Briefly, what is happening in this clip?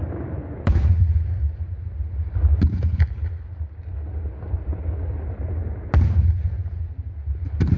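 Aerial firework shells bursting overhead.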